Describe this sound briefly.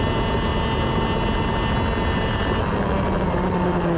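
125cc TaG two-stroke kart engine at full throttle, heard onboard. Its pitch climbs a little.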